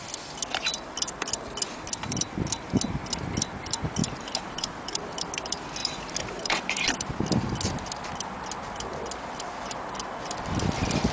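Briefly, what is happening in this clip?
Small mechanical alarm clock ticking steadily.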